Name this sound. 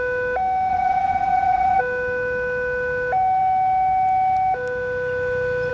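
crossing siren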